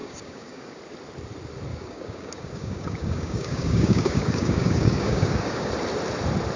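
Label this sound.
waves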